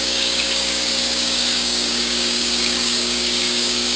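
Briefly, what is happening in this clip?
Steady running noise of a home aquarium: a constant hiss of moving water with an even low hum from the tank's equipment.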